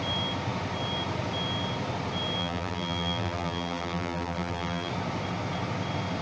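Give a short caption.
Fire engine's diesel engine running steadily, with a high-pitched warning beeper sounding over and over while its aerial ladder is raised.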